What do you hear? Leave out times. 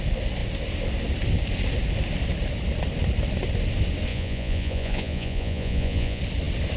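Steady rushing noise aboard a pole-and-line tuna boat: water spray hissing and pattering on the sea surface like rain, over wind buffeting the microphone and a low rumble from the boat.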